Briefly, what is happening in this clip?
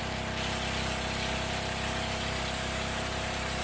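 Motor bangka's engine running at a steady drone, with wind and water hiss over it.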